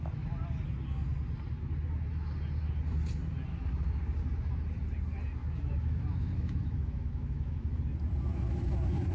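Low, steady rumble of car engines idling, growing a little louder near the end, with faint voices in the background.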